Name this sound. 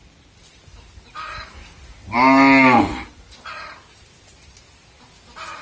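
goat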